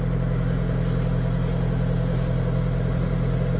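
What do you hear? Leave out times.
Stick welding, crackling and hissing as E7018 rods weld extractor pipes onto broken slew ring gear bolts, over a steady engine drone.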